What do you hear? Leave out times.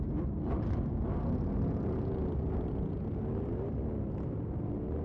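Big motorcycles running together in a group ride, heard from on board one of them.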